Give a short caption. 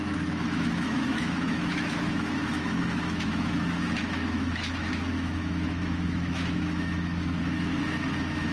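Case backhoe's diesel engine running steadily under light load while the hoe bucket works, with scattered light clicks and scrapes of the bucket moving through gravel and dirt.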